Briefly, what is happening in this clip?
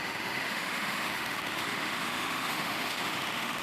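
Radio-controlled lawn mower's small petrol engine running steadily as the mower drives through long grass, cutting it.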